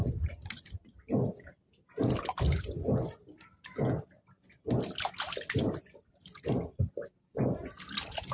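Knife cutting and scraping through a raw fish on a wet wooden board: short, irregular wet squelching and scraping strokes with brief pauses between them.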